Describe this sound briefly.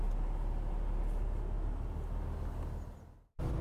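Semi-truck engine rumble and road noise inside the cab of a Freightliner Cascadia moving slowly.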